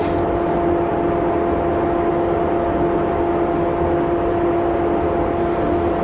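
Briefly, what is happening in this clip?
Spray-finishing equipment running with a steady, constant-pitched hum.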